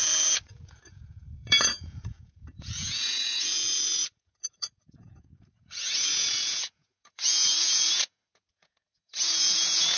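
DeWalt 20V MAX cordless drill boring holes in a brass bar, run in five short bursts of about a second each. Knocking and scraping sounds come between the first runs.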